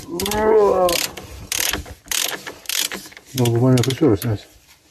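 Ratchet handle clicking as it turns a cup-type oil filter remover that is screwed onto a stuck oil filter. It gives several rasping ratchet strokes about half a second apart.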